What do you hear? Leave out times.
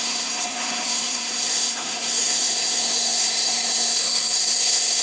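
Bandsaw running with a quarter-inch blade that is not its sharpest, cutting along an epoxy-laminated wooden longbow limb.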